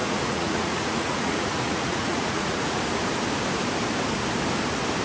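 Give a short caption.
Waterfall pouring over rock into a pool: a loud, steady, even rush of water.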